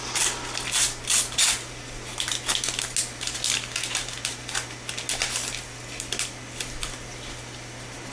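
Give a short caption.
Sticker-pack wrappers being torn open and stickers handled by gloved hands: irregular, faint crinkling and tearing rustles, over a low steady hum.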